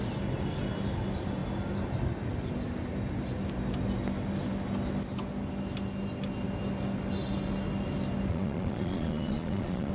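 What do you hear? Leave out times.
Air-conditioning outdoor unit running with a steady machine hum, while the newly brazed compressor joints are checked for leaks. Faint bird chirps come through over the hum.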